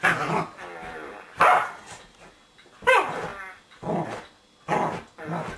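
A corgi barking and growling in about six loud bursts, going after a remote-control whoopee cushion hidden under the sofa cushion.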